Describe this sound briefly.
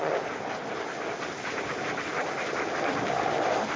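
A sled dog team running through snow: a steady rough crunching and scraping of paws and sled runners on the snow, with the dogs panting.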